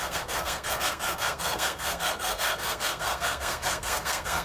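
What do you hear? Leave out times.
Hand file scraping on the wooden neck-to-headstock transition of a guitar neck, cutting in flared edges.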